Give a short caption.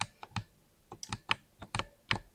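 Typing on a mechanical keyboard.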